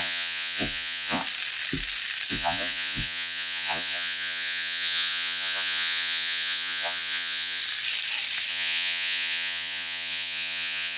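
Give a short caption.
Spanish mackerel steak sizzling loudly in hot oil in a stainless steel pan.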